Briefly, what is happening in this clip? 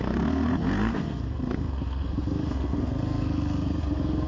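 Yamaha Raptor 700R ATV's single-cylinder four-stroke engine running through a full CT Racing exhaust while being ridden, the revs climbing and falling as the throttle is worked.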